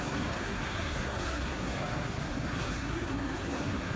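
Intercity coach's diesel engine and loud exhaust running as it drives, a steady drone heard from close behind, with a faint tone that rises slightly about three seconds in.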